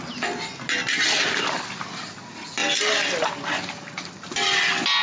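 Flat metal spatula scraping and clinking against a metal wok as chilli chicken and sliced onion are stirred together, in irregular strokes. About four and a half seconds in, a steady hum of several tones begins.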